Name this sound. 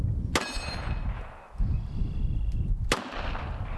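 pistol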